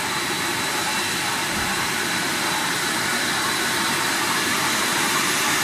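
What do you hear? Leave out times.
Composite cord strap production line machinery running.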